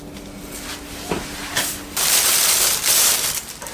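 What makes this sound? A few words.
parchment paper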